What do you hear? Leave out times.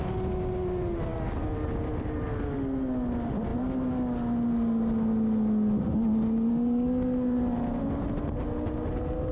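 Track-day motorcycle engine at speed, heard onboard: the engine note climbs and falls over and over, with sudden drops at gear changes, over steady wind rush.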